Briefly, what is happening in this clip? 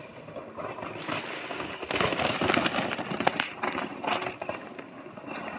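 Mountain bikes descending a rocky trail: tyres crunching and skittering over loose stones, with the frame, chain and suspension clattering. The noise swells and eases several times as the trail gets rougher and smoother.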